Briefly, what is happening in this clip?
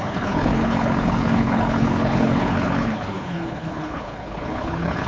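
JCB 3CX backhoe loader's diesel engine running while the backhoe digs.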